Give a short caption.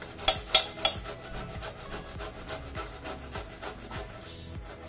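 Boiled cauliflower florets being grated by hand on a grater.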